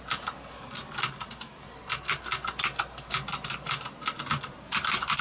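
Clicky Cherry MX Blue key switches of a Cooler Master CM Storm Trigger Z mechanical keyboard clicking as keys are pressed one by one. The keystrokes come a few a second at first, grow more frequent, and pick up into fast typing near the end.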